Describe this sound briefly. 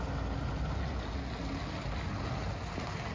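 Steady rumbling wind noise on the microphone, with a faint low hum that comes and goes.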